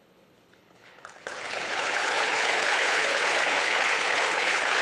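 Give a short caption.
Audience applauding.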